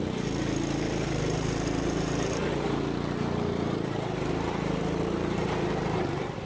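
Small gas go-kart engine swapped into a Power Wheels Mustang, running steadily under throttle as the car drives across grass. The engine note eases off near the end.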